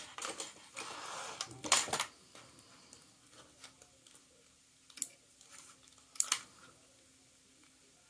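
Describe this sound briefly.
Sewing machine stitching.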